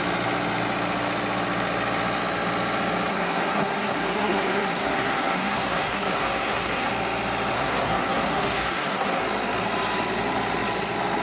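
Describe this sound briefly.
Kobelco crawler excavator's diesel engine running steadily while the machine drives down off a lowboy trailer onto the ground.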